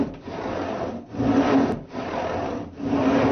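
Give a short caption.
Hand saw cutting wood.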